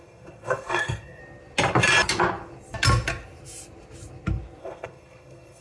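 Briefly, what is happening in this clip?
Espresso gear being handled on a countertop: a string of separate knocks and clinks as a glass, a small metal cup and the portafilter are picked up and set down.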